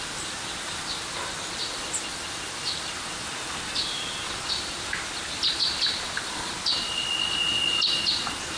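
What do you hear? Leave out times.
Forest birds calling in short, high chirps over a steady hiss of running water.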